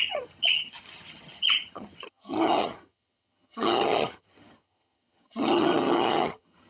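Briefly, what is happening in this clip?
Animal calls.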